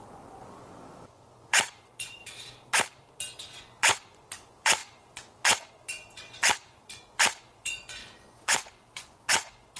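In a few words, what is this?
airsoft gun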